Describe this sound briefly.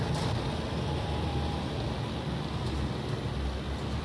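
Bobcat T590 compact track loader's diesel engine running as the machine drives away, fading steadily.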